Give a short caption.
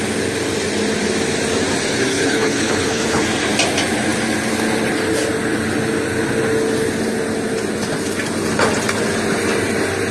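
Komatsu hydraulic excavator working, its diesel engine and hydraulics droning steadily with a hum that swells at times as the arm digs and swings. A few knocks and clatters of red rock being dropped into a dump truck bed.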